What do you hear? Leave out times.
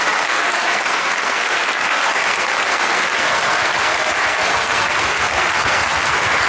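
Concert audience applauding.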